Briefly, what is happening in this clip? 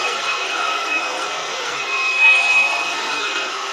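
Vacuum cleaner running steadily: an even whir with a thin high whine.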